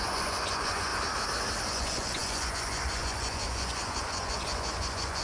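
Insects chirping faintly in a fast, even pulse over a low rumble.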